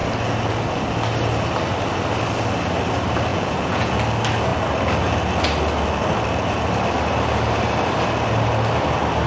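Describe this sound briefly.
Steady road traffic noise.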